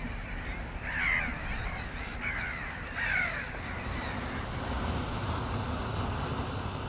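Black-headed gulls giving a few short, harsh calls, the loudest about a second in. The calls stop about halfway through, leaving a steady outdoor hiss.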